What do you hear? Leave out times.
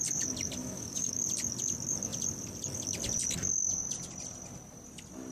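Hummingbirds at a feeder: a high, steady metallic trill from the wings of male broad-tailed hummingbirds that swells and fades as birds come and go, with short chip calls and a low wing hum.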